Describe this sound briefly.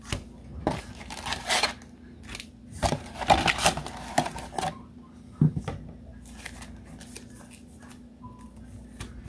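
Cardboard and paper of a Pokémon 151 booster box being handled and pulled open, a run of irregular rustles, tearing sounds and sharp clicks.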